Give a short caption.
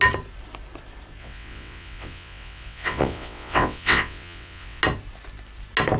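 Metal spoon clinking and scraping against a glass mixing bowl, a dozen or so irregular clinks, as beaten egg white is folded into a chocolate mousse mixture.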